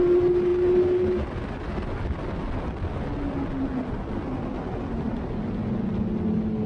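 Racing motorcycle engine heard from onboard at high revs with wind rush on the microphone. It breaks briefly just after the start as it changes gear. About a second and a half in the throttle closes and the note drops lower and quieter, then climbs again near the end.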